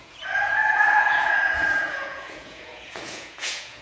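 A rooster crowing once, a single long call of about two seconds, followed near the end by two brief noisy scuffs.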